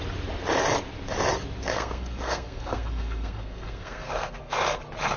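Eating noises over a bowl of hwangtae kalguksu: a string of about eight short, rasping noises, some of them half a second apart.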